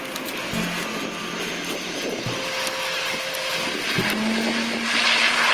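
ATR 72 twin-turboprop airliner landing and rolling out on the runway, a steady propeller drone that grows louder near the end as it passes closer.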